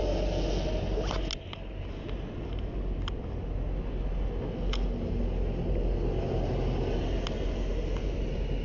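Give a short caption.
Steady low rumble of city street traffic, with a few sharp clicks and knocks as a bicycle is handled.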